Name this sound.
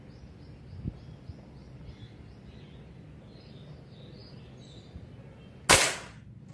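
air rifle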